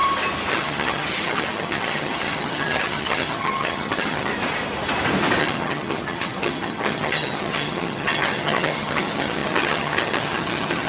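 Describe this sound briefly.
Freight train of covered hopper cars rolling past at steady speed, its wheels clacking over the rail joints in a continuous rumble.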